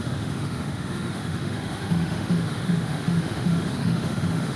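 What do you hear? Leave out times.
Motorcycle engines idling in a dense crowd make a steady low rumble.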